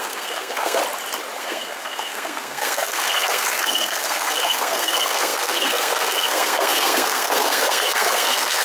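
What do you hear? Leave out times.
Shallow stream water running and trickling.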